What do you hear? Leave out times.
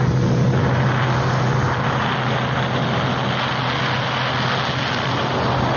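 Motorboat engine running steadily at speed, a constant low drone, with rushing water and wind buffeting the microphone.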